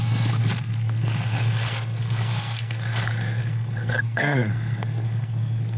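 Deutz-Fahr AX 4.120 tractor's diesel engine idling with a steady low hum while it stands still. About four seconds in, a brief sound slides down in pitch.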